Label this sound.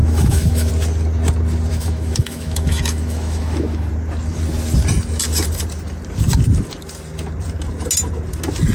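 hose fitting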